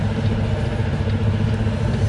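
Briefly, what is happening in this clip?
Kenworth semi truck's diesel engine running steadily at low speed, heard from inside the cab while the truck manoeuvres.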